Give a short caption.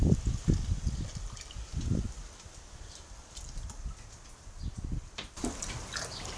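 Wort poured from a plastic bucket into a large aluminium boil pot, splashing into the wort already there in uneven surges.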